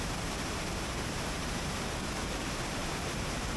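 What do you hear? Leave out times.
Steady rush of the Vouraikos River's white water running through the gorge.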